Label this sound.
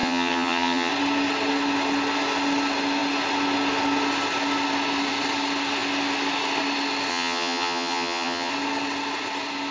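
jet engine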